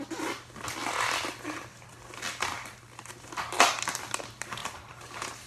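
Plastic packaging of a bag of CritterCare paper pet bedding crinkling and rustling as hands grip and pull at it while trying to get it open, with one sharp crackle about three and a half seconds in.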